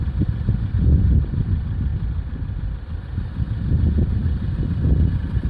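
Wind buffeting the phone's microphone: a low, irregular rumble that swells and drops in gusts.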